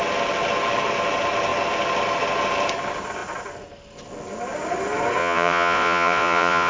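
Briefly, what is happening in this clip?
Metal lathe motor on a variable-frequency drive, running with a steady high whine.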